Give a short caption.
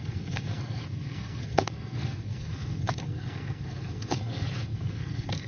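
Hands scraping and squeezing through wet, gritty sand-and-cement crumble in a plastic tub.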